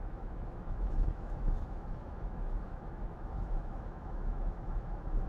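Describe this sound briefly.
Steady low road and tyre rumble heard inside the cabin of a Tesla Model Y electric car cruising along a highway.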